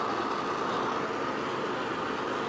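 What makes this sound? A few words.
torch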